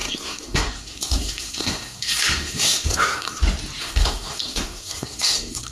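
Paper envelopes being torn open and handled on a wooden table: short ripping and rustling bursts with irregular dull knocks against the tabletop.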